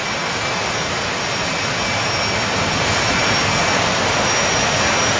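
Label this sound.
jet engine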